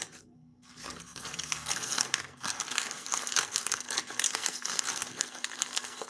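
Lined notebook paper crinkling and rustling as hands fold it around a paratha to wrap it. After a short pause about half a second in, the crinkling runs on continuously.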